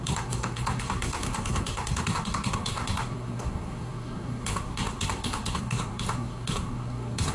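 Computer keyboard keys tapped rapidly in quick runs, with a pause of about a second and a half about three seconds in and a shorter one near the end. A faint steady low hum lies underneath.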